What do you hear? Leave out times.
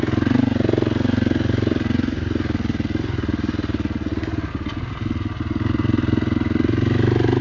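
KTM dirt bike's single-cylinder engine with an FMF exhaust, running at low to moderate revs and rising and falling with the throttle.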